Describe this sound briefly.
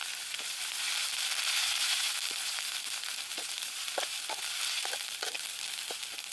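Spice paste frying and sizzling in hot oil in a steel wok, the sizzle jumping up at once as the paste goes in and swelling again later.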